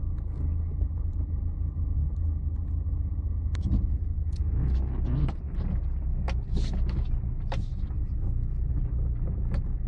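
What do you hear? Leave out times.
4x4 off-roader's engine running at crawling speed, heard from inside the cab as the vehicle creeps over a rocky trail.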